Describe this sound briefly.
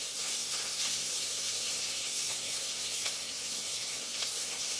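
Finely chopped onion frying in hot oil with ginger, green chilli and spices in a nonstick pan: a steady sizzle, with a spatula stirring and scraping the pan in short light clicks.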